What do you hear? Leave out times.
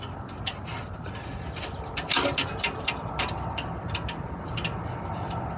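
Hand tool clicking and scraping against the rusted exhaust pipe of a 2005 Honda Odyssey: irregular light ticks.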